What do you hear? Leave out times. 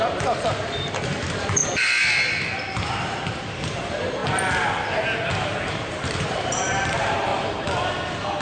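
Indistinct voices and calls of basketball players echoing in a large gymnasium, with a basketball bouncing on the hardwood court now and then.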